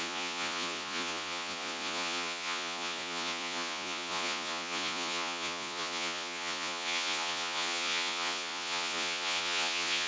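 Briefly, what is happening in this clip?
Heavy monsoon rain pouring down steadily, with a stream of runoff spilling off the roof edge.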